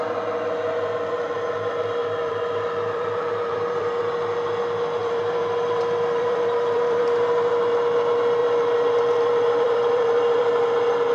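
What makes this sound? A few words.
model locomotive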